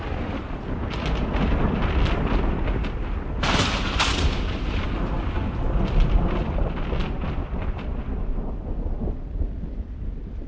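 Thunder: a sudden sharp clap at the start, another crack about three seconds in, and continuous deep rumbling that thins out near the end.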